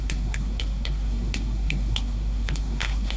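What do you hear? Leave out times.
Light, irregular clicks and taps, about a dozen sharp ticks spaced unevenly, from handling and tapping a small plastic pot of shimmer powder.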